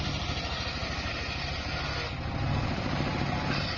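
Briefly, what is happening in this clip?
Engine-driven homemade circular sawbench running steadily while its large blade rips acacia planks.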